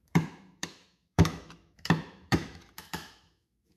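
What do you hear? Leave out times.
Old finish being scraped off a wooden rail with a razor-blade scraper and a utility-knife blade.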